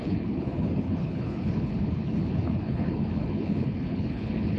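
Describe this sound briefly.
Jet airliner cabin noise heard from a window seat near the wing: a steady low rumble of engine and airflow with a hiss above it, during the low descent over the city.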